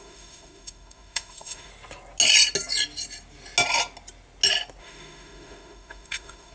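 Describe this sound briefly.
Metal fork clinking and scraping against a dish at irregular intervals while eating, with chewing in between.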